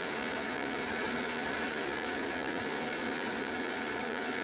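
Small single-unit wheat flour milling machine running steadily: a loud, even mechanical whir with a constant hum through it.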